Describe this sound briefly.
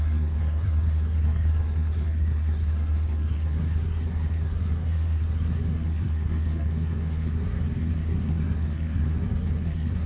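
1969 Chevrolet Camaro's 396 cubic-inch V8 cold start.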